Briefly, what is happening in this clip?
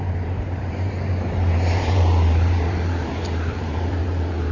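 A car passes close by from behind.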